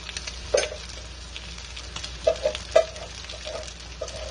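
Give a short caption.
Corned beef, onions and rice sizzling as they fry in a steel wok.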